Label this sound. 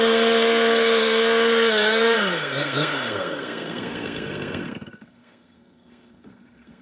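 chainsaw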